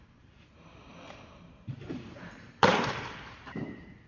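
A pitched fastball smacking into a catcher's leather mitt: a loud sharp pop near three seconds in with a short ring after it. A softer thud comes about a second before it, and another just before the end.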